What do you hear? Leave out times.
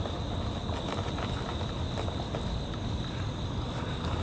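Steady low rumble of wind and tyre noise from an e-bike rolling along a paved walkway and slowing down, with a faint steady high-pitched tone throughout.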